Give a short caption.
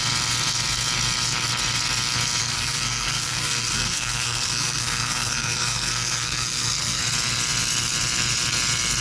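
Submerged arc welder running a weld pass under a blanket of granular flux: a steady hiss over a constant low electrical hum.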